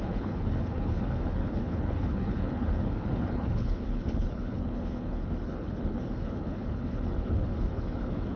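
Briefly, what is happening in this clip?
A car travelling at expressway speed: steady tyre and road rumble with engine drone, unbroken throughout.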